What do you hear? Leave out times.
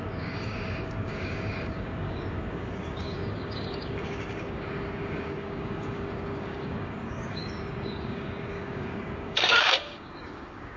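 Outdoor background: a steady low rumble with a few faint short chirps.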